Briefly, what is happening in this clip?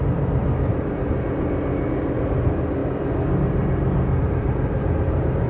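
Steady drone of running ship's engine-room machinery: a low hum with several fixed tones, heard from inside the main engine's steel scavenge air receiver.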